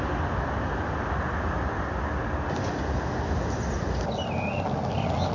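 Steady road noise of a car driving, an even rushing sound heavy in the low end, with a brief high chirp about four seconds in.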